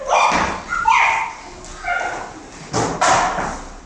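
Children imitating animal cries: several short, high-pitched bark-like yelps, the loudest pair near the end.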